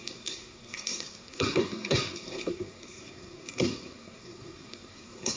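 Scattered sharp clicks and light knocks of a MacBook Pro laptop battery being handled and set into the aluminium lower case. The loudest knock comes a little under two seconds in.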